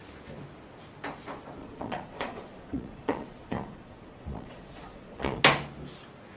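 Irregular light knocks and clicks from a wooden door and its handle, about ten in all. The loudest is a sharp knock near the end.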